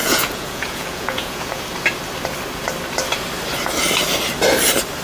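A person eating at a table: a scattering of short utensil clicks against dishes, with chewing and mouth noises near the start and a louder burst of them about four seconds in.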